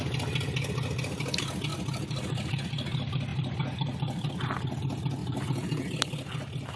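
A 1979 Camaro's 350 V8 idling steadily through glasspack mufflers welded straight to the header collectors, a loud, low exhaust note. The engine is running a little bit rich.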